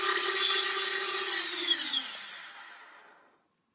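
Brushless motors of a QAV250 miniquad running with a steady whine, then spinning down as the throttle is cut: the whine falls in pitch and fades out about three and a half seconds in.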